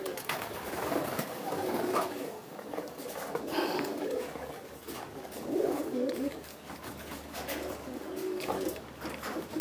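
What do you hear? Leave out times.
Domestic pigeons cooing over and over, low warbling calls one after another, with a few sharp clicks and knocks in between.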